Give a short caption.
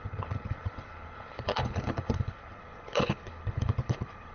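Typing on a computer keyboard in quick runs of keystrokes, with a few sharper, louder clicks in between. A faint steady high-pitched hum runs underneath.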